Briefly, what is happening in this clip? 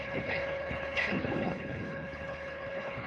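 Steady machinery hum of a ship and floating dry dock: a constant drone of several even tones over a low rumble.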